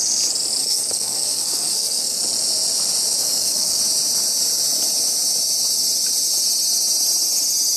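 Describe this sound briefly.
A steady, high chorus of insects shrilling in the grass and trees.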